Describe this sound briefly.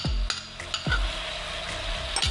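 Eggplant and peppers sizzling in a frying pan as a soy-sauce dressing is poured in.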